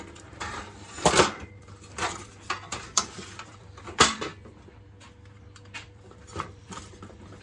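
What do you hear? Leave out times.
Sheet-metal heater parts being handled and knocked together, with scattered clicks and clunks and a screwdriver working at the terminal screws.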